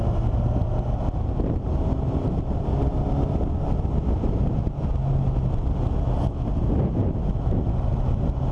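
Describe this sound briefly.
A vehicle's engine running under way, with heavy wind rumble on the microphone. The engine note rises and falls as it climbs and slows through the bends.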